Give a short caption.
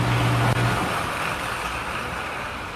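Air-blown lottery ball machines running.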